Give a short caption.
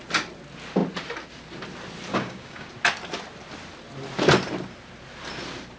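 Bags and a suitcase being handled while packing: a series of about six separate knocks and clatters with soft rustling between them.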